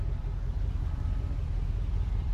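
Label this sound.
car engine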